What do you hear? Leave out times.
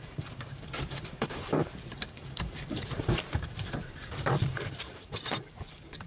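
Plastic clicks and knocks of a black plastic cable drag chain's fixed end and its cables being handled and pressed into place.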